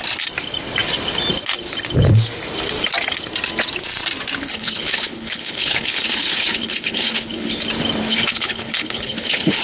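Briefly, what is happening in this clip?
Hand tools working on the bandsaw's steel drive pulley and gearbox housing: irregular metallic clicks, clinks and scrapes.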